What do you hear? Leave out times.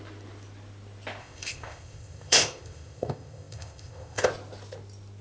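A small cardboard retail box being handled on a tabletop by hand: a handful of short clicks and knocks.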